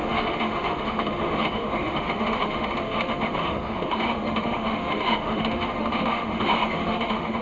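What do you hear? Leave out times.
Electric food processor running steadily, its blades churning frozen banana chunks, dates and carob powder that are still at the crumbly, cookie-dough stage before turning creamy.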